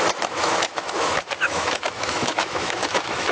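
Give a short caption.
Automatic car wash heard from inside the car: water spray hisses steadily on the windows and body.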